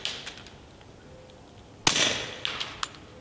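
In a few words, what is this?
pistol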